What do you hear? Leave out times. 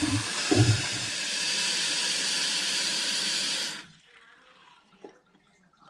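Toilet flushing with its tank lid off: water rushes from the tank into the bowl.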